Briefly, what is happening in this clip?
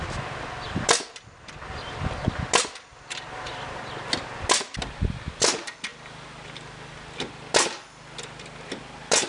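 Pneumatic framing nailer firing nails into 5x15 cm timber.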